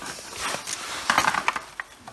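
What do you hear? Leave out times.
A KTM Duke 125's alternator cover being handled and offered up to the engine case.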